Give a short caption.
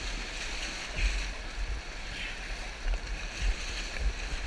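River rapids rushing and splashing around an inflatable raft, heard close up from its bow, with a steady low rumble of wind and water buffeting the microphone.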